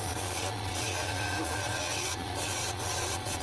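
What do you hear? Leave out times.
Small wood lathe motor running with a steady hum while abrasive work goes on against the spinning maple-and-epoxy pen blank.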